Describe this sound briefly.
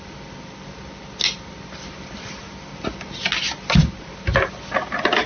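Cardstock squares are handled and knocked down onto the table with a couple of sharp taps.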